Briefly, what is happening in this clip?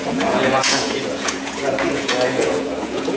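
Indistinct voices talking in an echoing hall.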